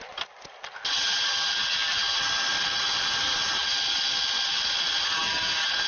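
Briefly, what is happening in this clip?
Benchtop drill press running while drilling through a thin brass plate: a steady sound with a high whine.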